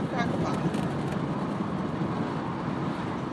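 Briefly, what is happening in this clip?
Steady road noise of a moving car, heard from inside the cabin.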